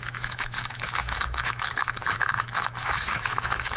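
A baseball card pack's wrapper being torn open and crinkled by hand, with rapid, irregular crackling.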